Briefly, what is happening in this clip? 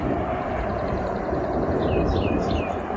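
Wild birds calling outdoors: short, high, downward-slurred chirps in quick runs of three or four, over a steady low rumble.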